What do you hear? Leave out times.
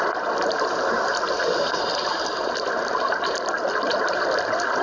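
Underwater ambience picked up by a submerged camera: a steady gurgling water noise with surges of scuba bubbles, scattered sharp clicks, and the sound dropping out briefly a few times.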